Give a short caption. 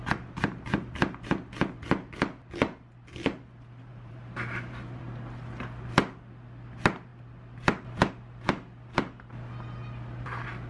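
Kitchen knife chopping on a plastic cutting board, slicing vegetables and king oyster mushrooms.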